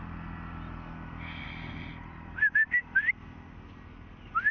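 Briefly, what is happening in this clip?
A person whistling to call a dog: two quick runs of short, mostly rising whistle notes.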